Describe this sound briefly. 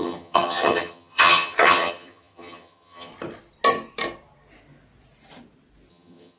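Steel ladle stirring and scraping vegetables and rice inside an aluminium pressure cooker.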